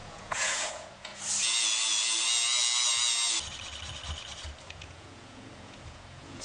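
Small metal typewriter parts being cleaned by hand. A high, wavering whir from about one and a half seconds in lasts about two seconds. Near the end come quick rubbing strokes, about eight a second, of a pad along a thin metal rod.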